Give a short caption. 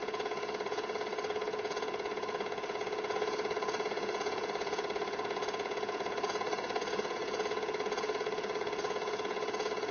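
A faint, steady machine-like hum made of several held tones, with light ticking scattered through it.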